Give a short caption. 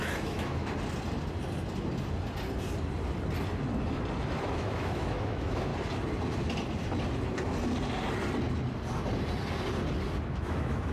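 Freight cars of a circus train rolling slowly past close by: a steady rumble of wheels with clickety-clack over the rail joints.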